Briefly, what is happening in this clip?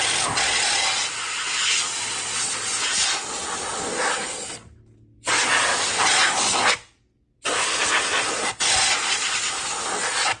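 Compressed air hissing from a nozzle as dust is blown out of an opened stereo receiver's chassis.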